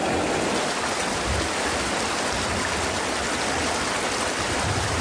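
Steady rushing of running water from a stream.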